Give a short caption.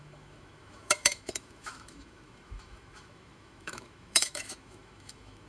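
A metal spoon clinking against bowls while scooping boiled sweet corn kernels from a stainless steel bowl into a serving bowl, in three short bursts of clinks.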